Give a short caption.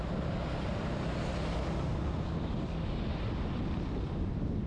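Road noise from a moving vehicle: steady engine and tyre rumble with other traffic on the road.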